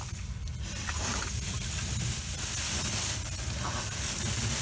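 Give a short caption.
Mini pigs shifting in straw bedding: a soft, uneven rustling and hiss of straw and breath close to the microphone.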